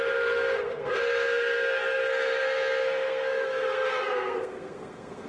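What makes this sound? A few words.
steam whistle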